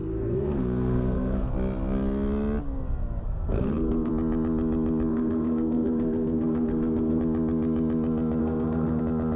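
Honda CG 160 Titan single-cylinder engine through a modified tin 'estralador' exhaust with no air filter, running loud under throttle. The revs climb, drop about two and a half seconds in, then rise again about a second later and hold steady at high revs.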